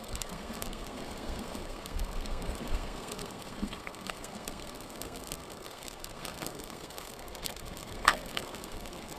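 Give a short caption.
Small campfire of bark and twigs catching: a faint steady hiss with scattered sharp crackles and pops, three of them standing out clearly.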